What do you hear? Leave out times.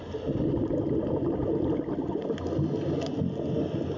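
Lion cub calling: three short calls that slide up and down in pitch.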